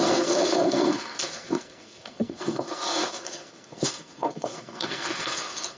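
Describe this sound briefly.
Fine metal jewellery chain rustling and lightly clinking as it is pulled out, dropped in a pile on a cloth-covered table and handled, with scattered small clicks.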